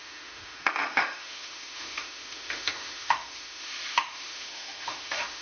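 Wooden spatula stirring and scraping mashed boiled potato into fried onion masala in a nonstick pan over a faint steady sizzle. Short irregular scraping strokes start about half a second in.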